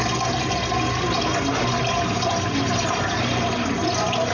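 Kitchen faucet running water into a stainless steel saucepan, filling it; a faint, steady splashing.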